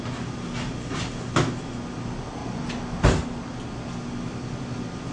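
Two dull knocks, a little under two seconds apart, the second louder, over a steady low machine hum, with a few faint small clicks in between.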